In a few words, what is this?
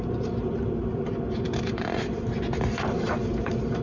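book pages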